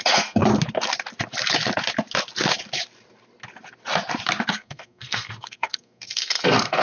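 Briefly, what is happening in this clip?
Trading-card packs and wrappers being handled and torn open.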